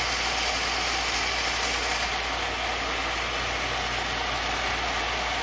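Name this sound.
milling machine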